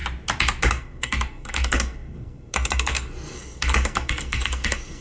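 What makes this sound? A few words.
computer keyboard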